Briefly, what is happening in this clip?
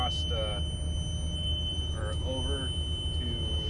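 New Holland TR88 combine running, heard as a steady low drone inside the cab.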